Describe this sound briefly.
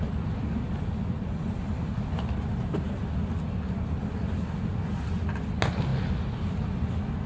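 Steady low rumble of a large hall with a few sharp slaps on tatami as aikido practitioners throw and fall.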